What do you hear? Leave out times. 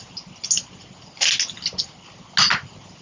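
Crab legs being cracked and snapped apart by hand: a scattered series of sharp shell cracks and clicks at an irregular pace.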